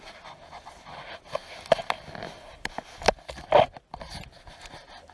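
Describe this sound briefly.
Rubbing, scraping and crackling handling noise from a body-worn camera as someone walks along a track.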